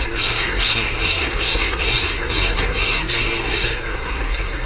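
Birds calling in a wetland chorus: a steady run of short, repeated calls, with a few higher chirps right at the start.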